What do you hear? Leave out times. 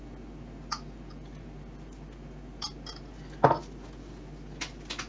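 A few scattered light clinks and knocks of a spoon against a jar and a ceramic plate as horseradish sauce is spooned onto a flatbread.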